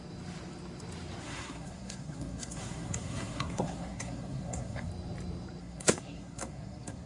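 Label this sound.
keyboard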